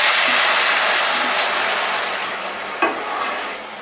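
Water poured into a pan of hot masala frying in oil, a loud sizzle that dies away steadily over a few seconds. Two light knocks near the end.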